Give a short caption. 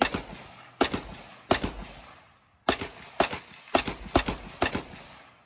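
AR-15 rifle fired semi-automatically in a long string of about two dozen shots.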